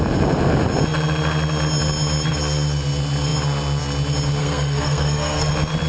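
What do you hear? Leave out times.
Tricopter's electric motors and propellers running with a steady hum, heard from its onboard camera.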